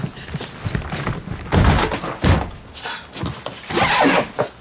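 Clothes and luggage being handled while packing: rustling fabric, two dull thumps about one and a half and two and a half seconds in, and a longer swish of cloth about four seconds in.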